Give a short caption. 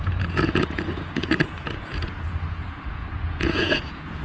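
Footsteps on old wooden floorboards and dry leaf litter.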